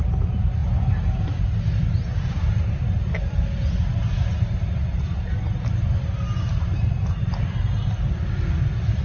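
Steady low rumble of outdoor background noise, with a few faint clicks and short faint chirps above it.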